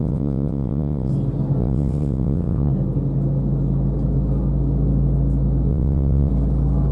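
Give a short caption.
Steady drone inside a jet airliner's cabin while it sits stationary on the ramp.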